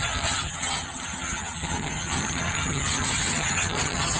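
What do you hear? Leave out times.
Parking-lot traffic noise, vehicle engines running.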